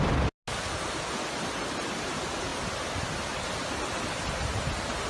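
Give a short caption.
Floodwater rushing in a torrent: a loud, steady roar with a deep rumble.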